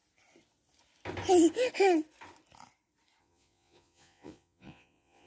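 A toddler's loud, wavering vocal outburst about a second in, lasting about a second, followed by a few faint clicks and mouth noises.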